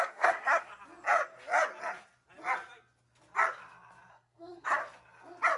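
A large black-and-tan dog barking on a leash in protection training: about ten loud barks in quick runs of two or three, with short pauses between the runs.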